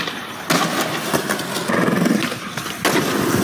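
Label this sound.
skateboard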